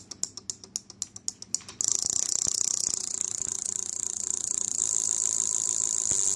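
Relays and 12 V solenoids of a model solenoid V8 clicking in sequence in a Chevy V8 firing order. The clicks come as a steady tick at first, and about two seconds in they speed up into a fast, continuous chatter.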